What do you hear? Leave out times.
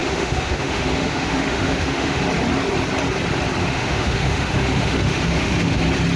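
A motor vehicle's engine running steadily at low speed, a constant low hum with no change in pace.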